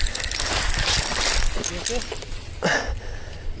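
Spinning reel being cranked, its mechanism clicking rapidly, as a heavy weight on the line is brought in; a few short mutters are heard later on.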